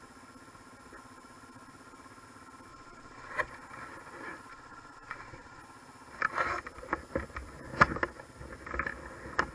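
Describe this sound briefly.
Tao 250 quad ATV engine running steadily and quietly, with scattered clicks and knocks from the rider handling the controls.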